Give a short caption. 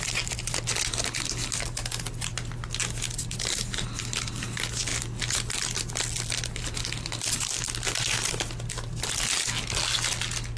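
Plastic wrapper of a Topps Tier One baseball card pack being torn open and crinkled in the hands, with cards slid and handled. Crackling and sharp clicks come in clusters.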